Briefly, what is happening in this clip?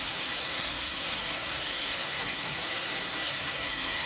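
Infiniti Q70's 3.7-litre V6 (VQ37VHR with VVEL) idling steadily after a cold start and some warm-up, with a ticking and tapping that the owner takes to be normal and inherent in this engine.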